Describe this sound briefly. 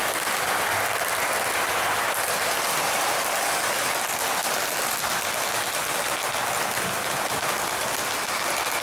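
Model train running along the layout track.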